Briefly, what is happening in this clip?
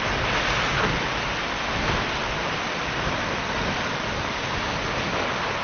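Giant Geyser mid-eruption: a steady rushing hiss of its water column and steam, with water splashing and pouring across the sinter platform.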